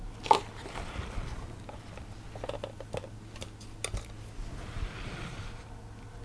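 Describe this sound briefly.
Small handling noises: a few light clicks and knocks as plastic paint cups and tools are picked up and set down.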